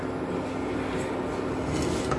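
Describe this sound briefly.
Induction cooktop running with a steady hum. A few sharp clacks come from a nonstick frying pan and a spatula being handled on its glass top.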